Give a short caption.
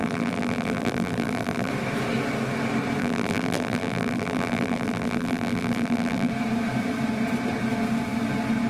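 Steady, loud mechanical hum of commercial kitchen equipment running.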